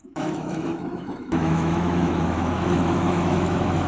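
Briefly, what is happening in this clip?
Tractor engine running with a steady low hum.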